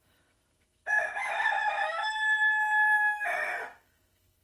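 A rooster crowing once, about three seconds long, ending in a long held note.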